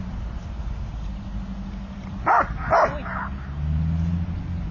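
Brindle Dutch Shepherd dog barking twice, two short loud barks about half a second apart.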